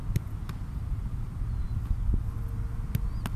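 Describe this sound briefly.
Wind rumbling on the microphone, with several sharp thuds of a soccer ball being kicked and caught during goalkeeper drills.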